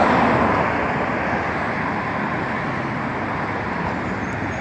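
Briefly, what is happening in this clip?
Street traffic: cars passing on city roads.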